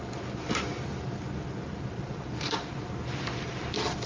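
Sewing clips snapping onto layers of fabric and zipper to hold them together for stitching: three sharp clicks a second or two apart, over a faint steady hum.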